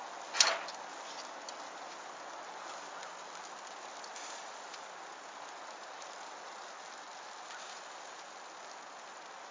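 Sausages and meatballs sizzling on a charcoal barrel grill: a steady crackling hiss. A brief louder sound comes just under a second in, and metal tongs click faintly a couple of times.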